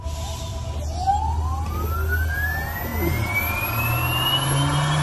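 Phantom CNC router's spindle spinning up after the program is started: a whine that begins about a second in and rises steadily in pitch, with the machine's hum growing louder beneath it.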